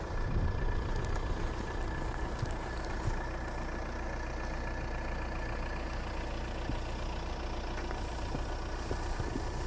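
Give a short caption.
An engine running steadily, with a low hum under it.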